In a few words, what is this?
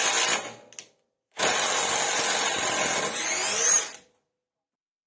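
impact driver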